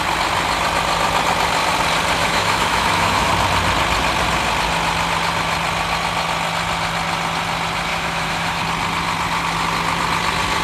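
2016 International DuraStar 4400 rollback truck's diesel engine idling steadily.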